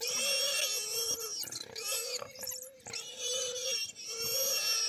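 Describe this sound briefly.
Warthog squealing in long, loud, high-pitched screams that break off briefly several times: the distress calls of a warthog caught and being torn at by a pack of African wild dogs.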